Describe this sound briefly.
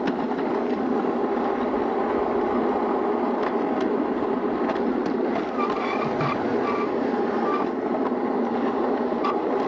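Playmobil garden-scale model train running along outdoor track, its electric motor and gearing whirring steadily at close range, with occasional sharp clicks.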